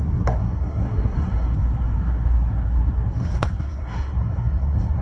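Slow-pitch softball bat striking the ball: one sharp, loud crack about three and a half seconds in, with a fainter click about half a second in, over a steady low outdoor rumble.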